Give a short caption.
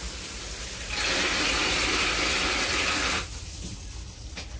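Push-button flush valve on a train toilet pressed with a sharp clack.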